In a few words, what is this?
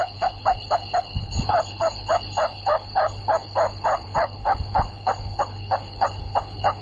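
rat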